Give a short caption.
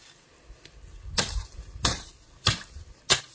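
Hand hoe chopping repeatedly into dry, hard soil.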